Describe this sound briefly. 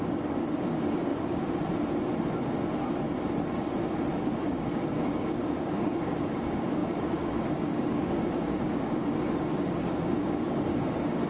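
Steady cabin noise in a Boeing 737 cockpit in flight: a constant rush of airflow and air conditioning with a low hum, unchanging throughout.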